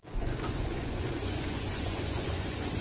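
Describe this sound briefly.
Chholar chhatu kachoris deep-frying in hot oil in a kadai: steady sizzling and bubbling.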